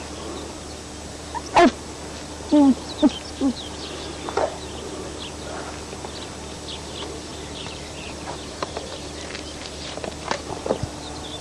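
Birds chirping in short calls over a steady faint hum, with a few louder short animal calls between about one and three and a half seconds in.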